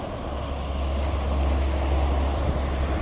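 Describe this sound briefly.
Wind on the microphone: a steady low rumble under an even hiss of outdoor noise.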